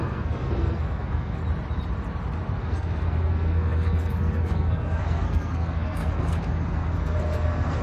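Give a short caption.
Cummins 6BTA turbo-diesel inline-six of a 1999 Ottawa Commando 30 yard spotter truck idling steadily.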